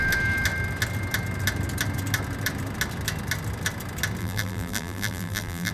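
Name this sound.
ticking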